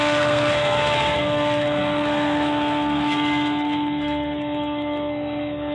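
GO Transit MP40 diesel-electric locomotive under power, pushing its train away from the station. Its engine drones loudly and steadily with a strong held tone, fading slowly as it draws away over the last couple of seconds.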